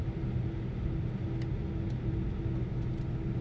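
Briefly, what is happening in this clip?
Cabin noise inside an Airbus A319 taxiing: its IAE V2500 turbofan engines running at low taxi thrust, a steady rumble with a low, even hum.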